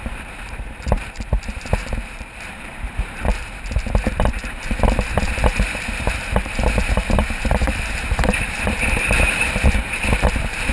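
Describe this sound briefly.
Wind rumbling over an action camera's microphone as a road bicycle rides along, with frequent small knocks and rattles from road vibration.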